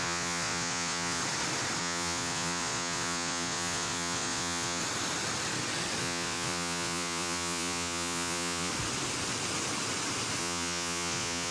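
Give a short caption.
Shallow river water running over rocks.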